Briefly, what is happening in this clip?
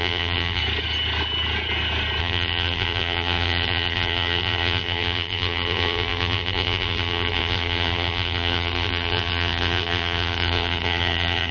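Truck-mounted borewell drilling rig running steadily, its engine and air compressor droning while compressed air blasts water up out of the bore: the hole has struck water.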